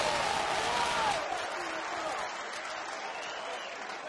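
Football spectators clapping with men's voices shouting; the clapping is loudest at the start and dies away after about a second and a half.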